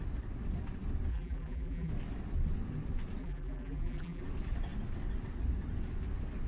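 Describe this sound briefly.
Cabin sound of an intercity coach driving on a wet road: a steady low rumble of engine and tyres, with scattered knocks and rattles.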